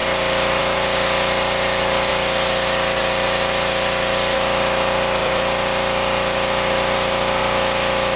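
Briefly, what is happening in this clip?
Pressure washer running steadily, its motor and pump humming under the hiss of the spray as it drives a foam cannon.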